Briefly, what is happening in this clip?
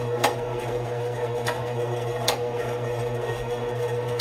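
Laundromat machines running with a steady low hum and a fainter higher tone.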